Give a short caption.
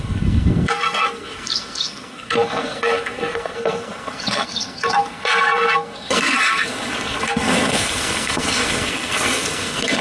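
Chicken pieces frying in a large metal pot, stirred with a metal ladle that scrapes the pot in short, irregular strokes with a faint metallic ring.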